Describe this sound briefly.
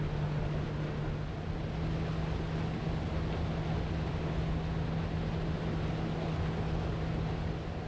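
Boat engine running steadily under way, a constant low drone, with the rush of water and wind over it.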